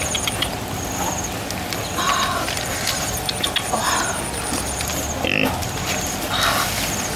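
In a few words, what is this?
pig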